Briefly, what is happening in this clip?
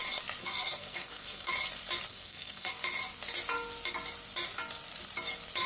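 Sliced onions and whole spices frying in oil in a stainless steel pressure cooker, sizzling steadily, while a metal spatula stirs and scrapes against the pot in repeated strokes, some ringing briefly off the steel.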